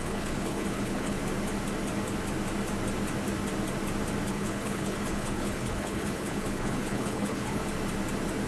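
A mechanical watch ticking steadily, about five ticks a second, over a faint, steady low hum.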